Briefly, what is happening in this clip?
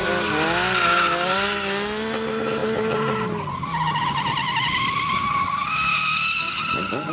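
Sport motorcycle engines revving hard, several pitches rising and falling as the bikes slide through corners, with tyres skidding and squealing.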